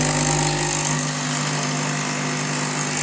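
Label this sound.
espresso machine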